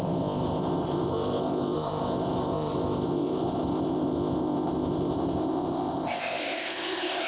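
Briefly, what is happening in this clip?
Two drag-racing sport bikes held at raised revs on the starting line.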